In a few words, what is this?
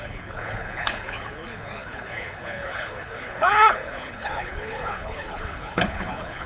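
shouting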